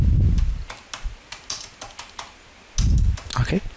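Typing on a computer keyboard: irregular, spaced key clicks, with a brief low rumble at the start and another about three seconds in.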